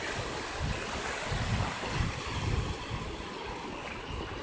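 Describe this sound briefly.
Small sea waves breaking and washing up the sand, with the hiss surging and fading again and again. Wind buffets the microphone with a low gusty rumble.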